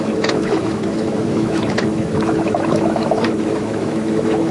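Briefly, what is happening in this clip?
Water splashing and lapping around a sea kayak's hull as it moves through choppy sea, with scattered small splashes. Under it runs a steady low hum of several held tones.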